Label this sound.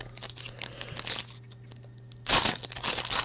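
card pack wrapper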